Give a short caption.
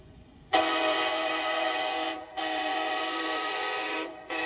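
Nathan AirChime K5LA five-chime air horn, taken from a 1977 Amtrak FL9 locomotive, blowing its chord in a series of blasts.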